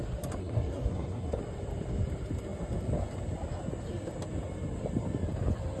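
Low, fluctuating rumble of a moving open-sided cart riding over a concrete path, with wind buffeting the microphone.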